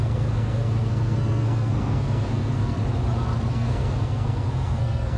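A car's engine and road noise while it cruises slowly, a steady deep drone.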